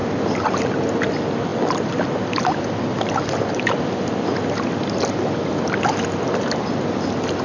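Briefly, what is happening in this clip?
Kayak being paddled on still water.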